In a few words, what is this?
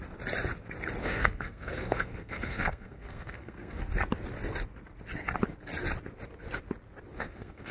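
footsteps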